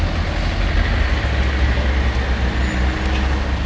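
Town-street ambience: a steady low rumble of traffic.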